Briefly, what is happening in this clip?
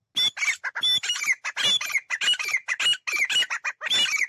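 Caged teetar francolins calling.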